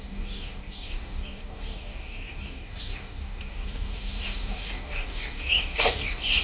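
Birds chirping and calling again and again over a steady low hum, with one sharp click about six seconds in.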